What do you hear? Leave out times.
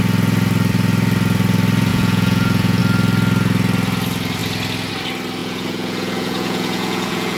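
Kawasaki engine of a Gravely Pro 1336 walk-behind mower running at idle on a newly fitted carburettor.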